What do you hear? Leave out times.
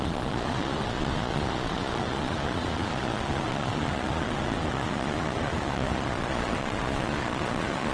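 Steady rush of a waterfall and stream cascading over rocks and boulders.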